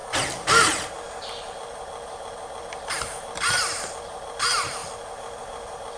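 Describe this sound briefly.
Small electric gear motors in a cardboard model grader whirring as they work its blade.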